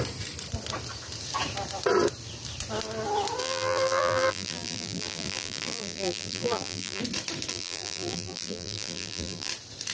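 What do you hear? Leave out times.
Free-range chickens clucking around a yard.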